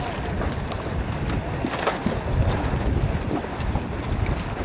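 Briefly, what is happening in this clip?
Wind buffeting the microphone over the rush and slap of choppy water, with a few sharper gusts.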